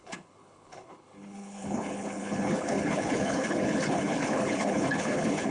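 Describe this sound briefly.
Zanussi ZWC1300 compact washing machine taking in water through its inlet during the final rinse.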